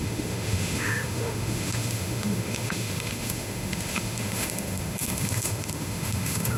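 Outdoor ambience with a steady low background hum, two brief faint bird chirps (one about half a second in, one slightly falling call near the end) and a couple of sharp clicks.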